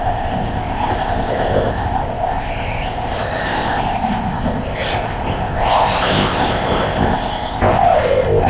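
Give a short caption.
Radio-controlled short course trucks racing on a dirt track: motor whine and tyres scrabbling on dirt, swelling several times as trucks pass close.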